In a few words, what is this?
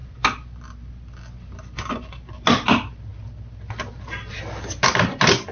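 hand tools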